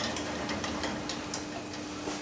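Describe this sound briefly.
Hafco Metalmaster lathe carriage being wound along the bed by its handwheel, with irregular light clicks and metallic ticks, over a steady low hum.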